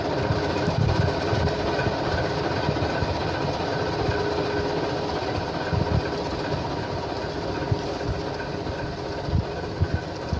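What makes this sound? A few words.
truck engine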